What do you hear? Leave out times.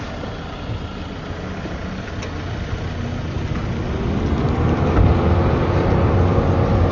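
A car engine running close by in a parking lot, with a low rumble under it.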